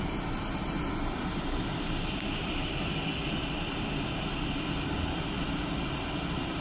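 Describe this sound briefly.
Steady drone of a jet airliner's engines and airframe heard from inside the cabin while the plane taxis, with an even low hum.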